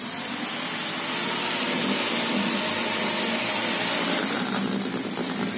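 Two small DC motors spinning plastic propellers on a homemade remote-control bug robot, a steady high whir that starts up and builds briefly, then runs on evenly.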